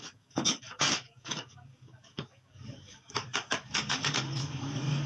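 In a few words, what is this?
wood scraping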